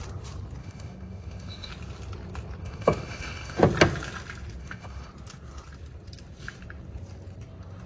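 Metal knocks as the splined inner stub of an Arctic Cat ATV's CV half-axle is worked into the front differential. There is one sharp knock about three seconds in, then a louder double knock just after, among scattered faint clicks.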